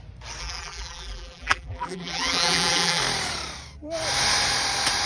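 Handheld electric drill with a thin bit running and boring into a wooden stump in three stretches, the first quieter, with its motor whine rising and falling as it speeds up and slows.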